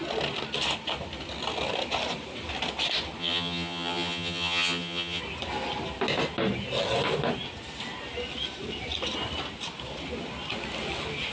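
Scissors cutting a sheet of paper, then paper being handled and folded on a tabletop: scissor snips and clacks and paper rustling, with a scatter of sharp clicks and knocks, the loudest about three seconds in.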